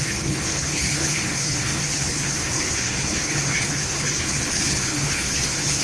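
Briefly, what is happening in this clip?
Onion-tomato masala sizzling in hot oil in a nonstick frying pan as it is stirred: a steady hiss. The masala is being fried down (bhunai) until cooked through.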